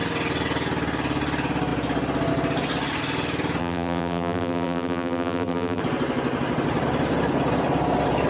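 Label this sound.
boat engine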